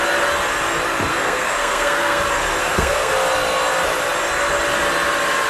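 Bissell CrossWave Pet Pro wet-dry vacuum running steadily in dry-vacuum mode, a constant motor whine with hiss, as it is pushed over hardwood floor picking up dog hair. Two faint knocks come as the head is moved about.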